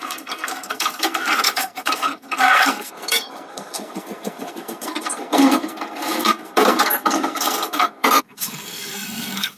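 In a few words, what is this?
chisel scraping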